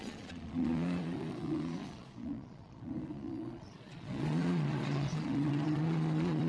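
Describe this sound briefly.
Formula offroad buggy's engine revving hard, its pitch climbing and dropping over and over as it is driven up a steep gravel hill on paddle tyres.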